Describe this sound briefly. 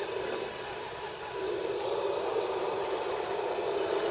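Electric motors and geared drivetrains of several scale RC crawler trucks whining as they crawl up a dirt trail, growing steadily louder as the line of trucks comes closer.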